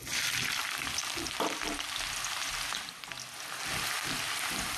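Chopped onions dropped into hot palm oil in a wok, sizzling at once with dense crackling as a wooden spoon stirs them.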